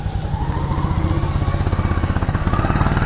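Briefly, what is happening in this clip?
A motorcycle engine passing by, rising in pitch and growing louder.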